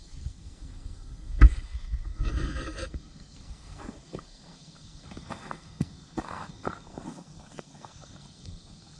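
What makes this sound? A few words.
footsteps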